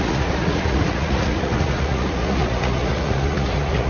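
Diesel-electric freight locomotives running past close by: a steady low rumble, with wind on the microphone.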